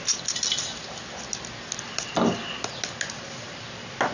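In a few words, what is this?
pouring water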